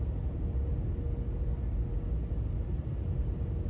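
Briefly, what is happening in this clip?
Automatic car wash machinery heard from inside the car cabin: a loud, steady rumble with a constant hum.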